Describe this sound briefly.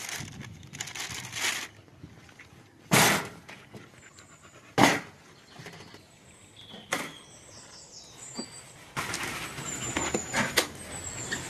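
Songbirds chirping and singing.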